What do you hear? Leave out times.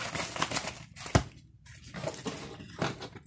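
Black plastic bubble mailer being handled and opened by hand: crinkling and rustling of the plastic in irregular bursts with short pauses.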